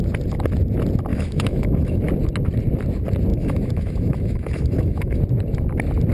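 Running footsteps striking a dirt trail in a quick, steady rhythm during a fast downhill run, under loud wind rumble on the body-worn camera's microphone.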